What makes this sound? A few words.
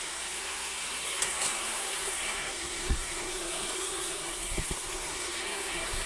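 hot air station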